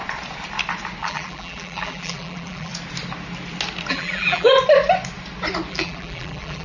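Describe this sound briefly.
Small scattered clicks and ticks of baby macaques handling and biting into longan fruit.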